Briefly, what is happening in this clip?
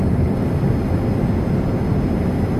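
Cabin noise inside a Boeing 787-9 airliner in flight: a steady rush of jet engines and airflow, heard through the cabin during the descent toward landing. It grows louder.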